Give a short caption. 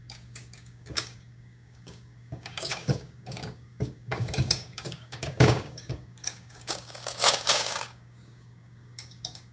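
Dillon RL550B progressive reloading press being cycled steadily while loading .223 cartridges: irregular metallic clacks and clinks from the handle strokes and brass cases.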